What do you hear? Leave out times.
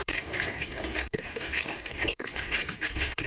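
Wet chewing and lip-smacking of a person eating rice and curry by hand, many small clicks close together, with soft squelching as fingers mix the rice on the plate.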